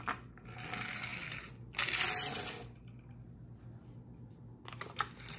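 Small plastic toy monster truck being worked back and forth on a countertop by hand, its wheels and mechanism whirring in three short bursts, the loudest about two seconds in.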